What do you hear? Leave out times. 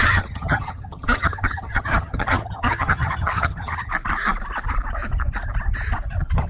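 Backyard ducks and chickens calling as they move about, with scattered sharp clicks and rustles throughout.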